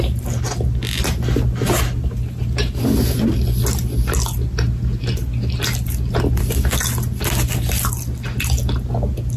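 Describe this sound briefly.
A slice of pizza being bitten and chewed close to the microphone: faint, irregular crunches and mouth clicks over a steady low hum.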